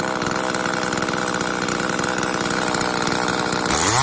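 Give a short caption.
Homelite XL two-stroke chainsaw engine running on its test run after a carburetor rebuild, ticking over steadily and revved up briefly a few times, its pitch rising and falling with each rev.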